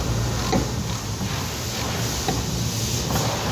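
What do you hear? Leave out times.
Occasional sharp metallic clicks and knocks of hand tools and parts against a car's rear wheel hub and suspension.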